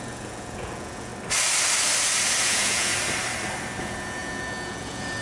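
A sudden loud hiss of compressed air let out of a Hankyu train's pneumatic system, starting about one and a half seconds in, holding for a second or two and then fading, over the low running sound of the trains.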